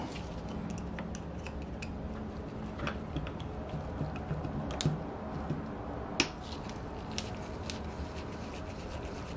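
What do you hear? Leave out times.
Scattered small metallic clicks and ticks of a screwdriver and loose parts inside an OS FF-240 Pegasus model engine's crankcase as the connecting rod screws are worked on.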